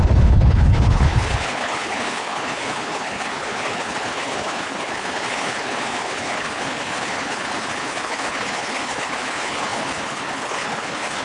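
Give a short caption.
Rushing airflow and jet noise of C-17 Globemaster III transports in flight.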